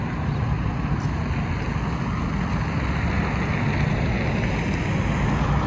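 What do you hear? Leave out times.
Road traffic on a wide multi-lane city street: a steady wash of passing cars.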